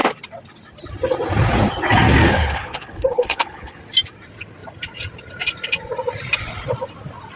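Scattered light metallic clinks and rattles from hand work on a motorcycle's rear wheel, drive chain and sprocket.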